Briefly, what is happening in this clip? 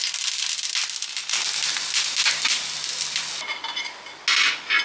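Corn fritters sizzling in hot oil in a cast-iron skillet.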